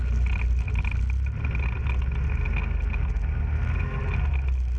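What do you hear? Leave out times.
ATV engine running under way on a rough dirt trail, a steady low rumble with a constant high whine, broken by frequent knocks and rattles from the bumps.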